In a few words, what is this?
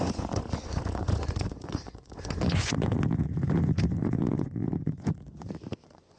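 handling noise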